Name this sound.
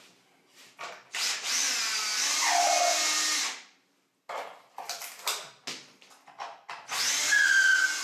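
cordless drill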